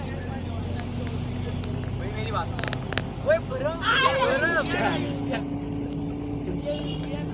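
Vehicle engine running steadily as the car drives, heard from inside the cabin; its hum rises a little in pitch about halfway through.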